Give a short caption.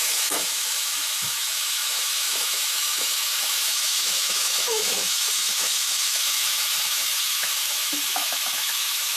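A masala paste of ginger, garlic, onion, cumin and chili sizzling in oil in a steel kadai, stirred with a metal spatula. The frying hiss is steady, and the spatula gives a few sharp scrapes and knocks against the pan.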